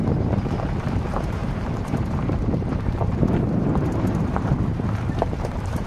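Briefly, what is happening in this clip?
A vehicle driving over a rough, rocky dirt track: a steady low rumble of engine and tyres with many small knocks and rattles from the stones, and wind on the microphone.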